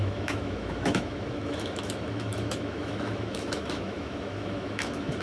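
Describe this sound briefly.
A steady low hum with a scattered series of light, sharp clicks and taps on top.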